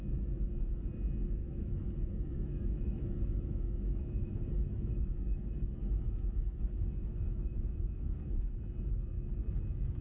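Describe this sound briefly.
Airbus A320's turbofan engines spooling up to take-off thrust, heard from inside the cabin over the wing.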